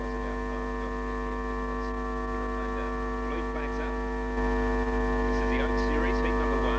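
Steady electrical mains hum, a stack of unchanging tones, that gets louder about four seconds in. Faint short high cries sound over it in the second half.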